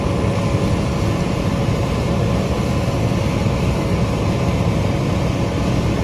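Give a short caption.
Steady, unbroken engine and machine noise.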